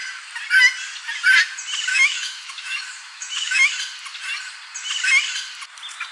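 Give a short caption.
Helmeted guineafowl calling loudly.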